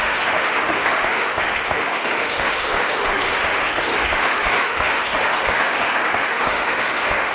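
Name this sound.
applause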